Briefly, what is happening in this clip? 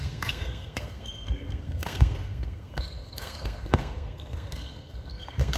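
Badminton rackets striking a shuttlecock in a doubles rally, several sharp cracks with trainers squeaking and thudding on the wooden court floor, ringing in a large sports hall.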